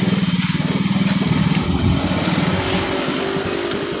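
A small vehicle engine running close by with a fast, even beat, easing off and getting quieter from about two seconds in.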